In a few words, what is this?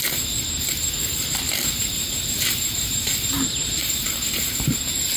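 clicks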